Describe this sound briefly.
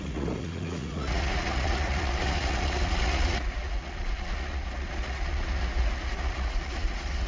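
Motorcycle riding noise from a camera mounted on the bike: steady rushing wind with engine and tyre noise underneath.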